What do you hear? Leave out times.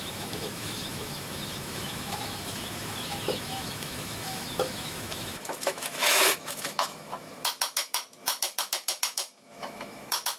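Scattered small metal clicks and taps as the cast-iron cone pulley on a lathe countershaft bracket is handled.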